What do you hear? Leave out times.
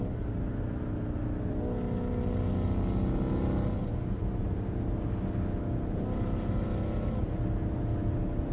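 Dodge Charger Scat Pack's 6.4-litre (392) HEMI V8 exhaust, heard through an exhaust microphone while cruising at highway speed. It runs as a steady drone that swells and eases again several times as the throttle is fed in and backed off.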